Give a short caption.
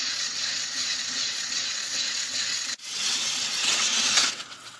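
Battery-powered toy train motor and plastic gearbox running, a dense whirring rattle of fine clicks as the engines pull their train along plastic track.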